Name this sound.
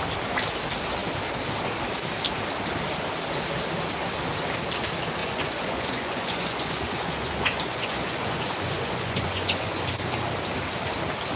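rain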